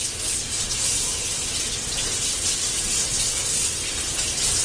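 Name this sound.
water tap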